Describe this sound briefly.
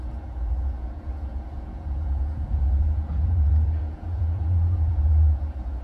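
Welding machine humming under load.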